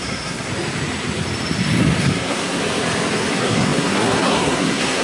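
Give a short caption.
A motor vehicle passing.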